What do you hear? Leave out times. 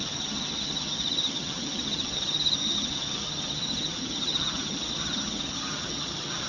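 Chorus of field insects singing: steady high-pitched trills, one pulsing evenly beneath a continuous higher one.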